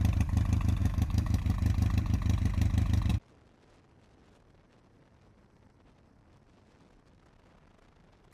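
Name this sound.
motorcycle engine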